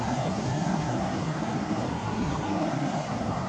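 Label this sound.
traffic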